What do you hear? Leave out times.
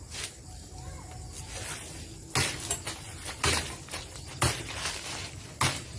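Branches being chopped with a blade.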